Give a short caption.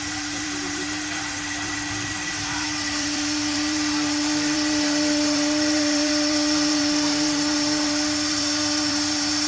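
Spindle of a three-spindle wood CNC router running with a steady pitched whine while its bit routes grooves into a wood panel.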